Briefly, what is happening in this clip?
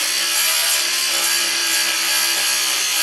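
A handheld power tool's motor running against the work in two long runs, its pitch wavering.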